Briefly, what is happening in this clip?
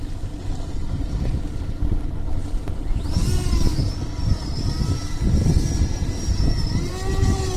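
The electric motor of a modified WLtoys WL911 RC racing boat whines as the boat runs at speed across the water. Its pitch rises and falls several times with the throttle. A low rushing noise sits underneath.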